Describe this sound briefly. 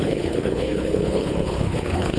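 270cc four-stroke go-kart engine heard from on board, revving up again and again in long rising sweeps as the kart accelerates.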